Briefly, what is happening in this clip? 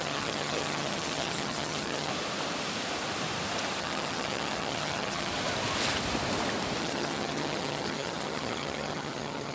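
Small sea waves breaking and washing up a sandy shore, a steady rush of surf.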